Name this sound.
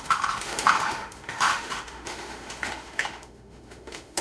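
plastic bag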